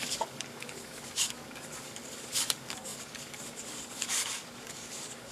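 Gold gel pen writing on black paper: faint, scattered scratchy strokes of the pen tip.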